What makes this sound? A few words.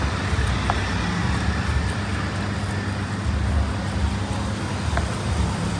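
background noise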